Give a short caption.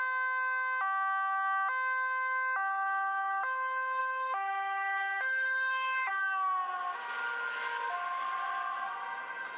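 Dutch ambulance two-tone siren, alternating steadily between a high and a low tone, as used on an A1 urgent emergency run.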